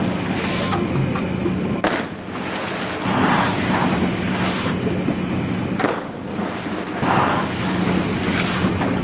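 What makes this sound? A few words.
water splash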